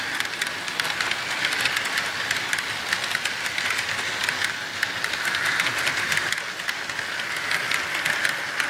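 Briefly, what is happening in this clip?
HO scale model freight cars rolling past close by, their metal wheels clicking quickly over the track joints over a steady rolling hiss.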